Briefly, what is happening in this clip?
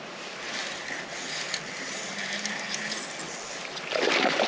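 A hooked bass splashing at the surface while being fought on rod and line.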